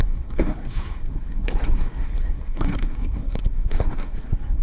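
Small waves slapping against the side of a small boat at irregular intervals, about once a second, over a steady low rumble of wind and water.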